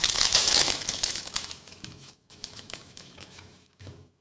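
Foil wrapper of a football trading-card pack being torn open and crinkled. The crinkling fades after about a second and a half into faint ticks as the cards are slid out and handled.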